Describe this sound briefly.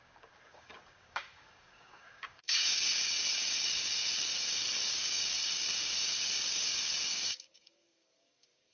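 A few light clicks.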